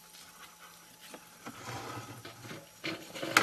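A steady low electrical hum, then from about halfway a rough, irregular scraping and rumbling with several knocks, the loudest right at the end: a sewer inspection camera head being pushed along the inside of a drain pipe.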